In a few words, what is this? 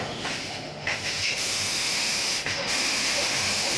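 spray can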